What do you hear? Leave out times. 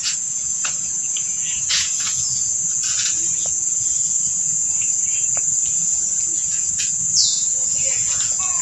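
Insects trilling in a steady high-pitched drone.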